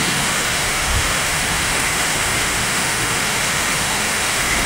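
Steady faint hiss of background noise, with one soft low thump about a second in.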